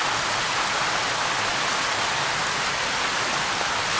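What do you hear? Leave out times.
Steady, even hiss of outdoor night background noise.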